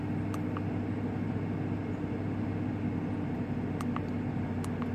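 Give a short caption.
Ford F-150's V8 engine idling steadily, heard from inside the cab as an even hum, with a few faint ticks.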